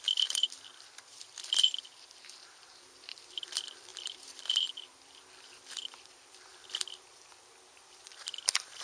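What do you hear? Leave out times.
A falconry bell jingling in irregular bursts of high ringing as the falcon tugs and plucks at the duck, with short sharp rips of feathers being torn out.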